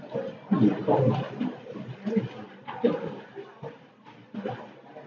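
A person's voice talking in short, indistinct phrases, growing quieter toward the end.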